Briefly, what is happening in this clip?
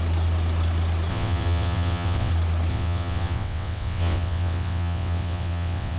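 Mercedes-Benz Actros 4140 tipper truck's diesel engine running at a steady idle.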